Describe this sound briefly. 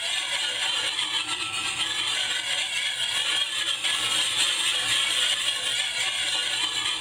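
Coarse side of a puck sharpening stone rubbed quickly back and forth along the steel edge of a garden hoe, a steady gritty scraping.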